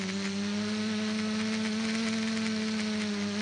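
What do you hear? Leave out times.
Electric motors and propellers of an ETFD2 flying-disc multicopter, heard from its onboard camera: a steady hum whose pitch rises and falls with the throttle.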